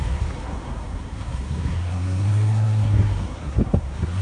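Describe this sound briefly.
Pickup truck engine running at crawling speed in four-wheel drive, its revs stepping up and down as it works over a rough sandy wash.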